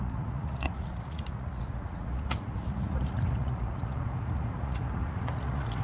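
Dye being squirted from plastic squeeze bottles onto a wet, twisted shirt: faint squirts and a few sharp plastic ticks over a steady low rumble.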